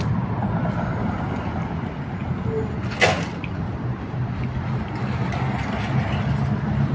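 Street traffic going by: a steady noise of passing vehicles, with one short sharp sound about three seconds in.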